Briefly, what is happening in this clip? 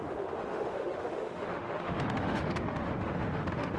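Motorboat engine running steadily under way, with wind buffeting the microphone.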